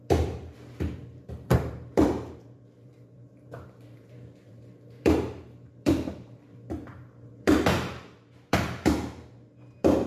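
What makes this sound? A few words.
knife on block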